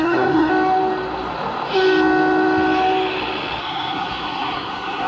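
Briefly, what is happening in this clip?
Horn from an RC model truck's sound module, blowing long chord-like blasts.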